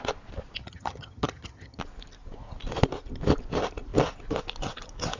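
Close-miked wet chewing of shrimp and fish roe: a rapid, irregular run of small clicks and pops that grows denser and louder about halfway through.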